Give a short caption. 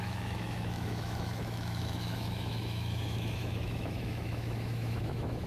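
Boat engine running steadily at speed: a constant low drone, with water rushing and wind noise over it.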